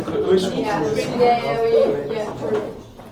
In the Jacques Leclercq classes, a course of english, we are here in a case of practical studies.
Ottignies-Louvain-la-Neuve, Belgium, 11 March 2016, 11:48